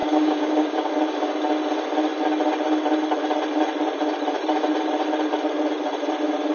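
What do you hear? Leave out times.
Kawasaki 900 STS personal watercraft's three-cylinder two-stroke engine running steadily out of the water on a stand, smoke coming from its exhaust.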